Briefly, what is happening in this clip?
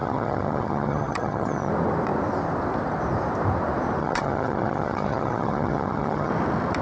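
Steady distant drone of a Luxair Dash 8 Q400 turboprop climbing out overhead. About eight sharp clicks sound at irregular intervals over it.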